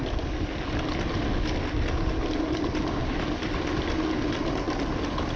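Wind rushing over the microphone and a road bike's tyres rolling over a cracked concrete-slab road while riding downhill, a steady rumbling noise with scattered light clicks and knocks.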